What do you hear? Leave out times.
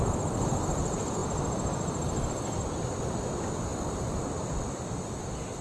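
Crickets chirping in a steady high trill over a low ambient wash.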